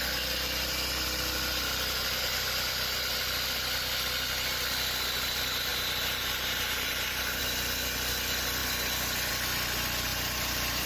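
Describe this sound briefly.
Small 50cc four-stroke engine running on hydrogen gas, with its air intake blocked off.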